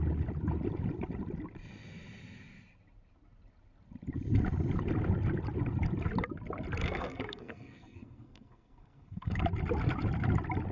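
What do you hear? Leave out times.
Scuba regulator breathing underwater.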